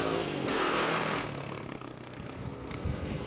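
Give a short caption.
Small off-road ATV engines revving hard as the quads ride past, their pitch rising and falling with the throttle.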